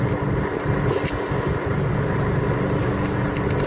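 Safari vehicle's engine idling steadily, a low rumble with a constant hum. A light click about a second in.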